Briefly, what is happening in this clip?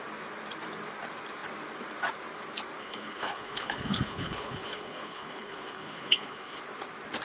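A person eating hot dry noodles with chopsticks.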